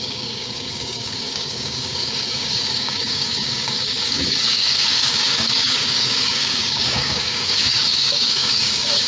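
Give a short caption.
Sliced meat sizzling in hot oil in a wok as it is stir-fried, a steady hiss.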